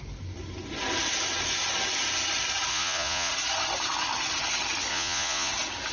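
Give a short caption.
Crane Plumbing toilet flushed by a chrome flushometer valve.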